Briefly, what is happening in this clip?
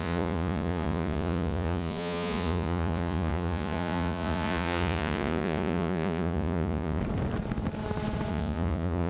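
DJI Phantom 2 quadcopter's electric motors and propellers buzzing steadily, heard close up, with wind noise on the microphone.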